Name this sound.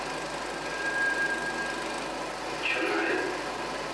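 voice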